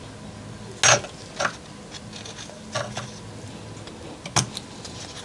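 A few light clicks and taps as the ring gear is fitted into the plastic gear housing of a Makita DTD156 impact driver, the sharpest about half a second in.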